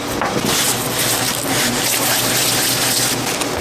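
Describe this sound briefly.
Bakery kitchen work.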